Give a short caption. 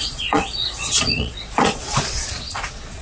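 Screwdriver driving screws back into the gearbox head of a Stihl HT 75 pole pruner: scattered faint metal clicks and ticks in near silence, with faint high chirps now and then.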